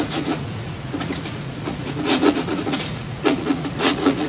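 Steel dip pen nib scratching faintly across paper in a run of short strokes as a word is written in script.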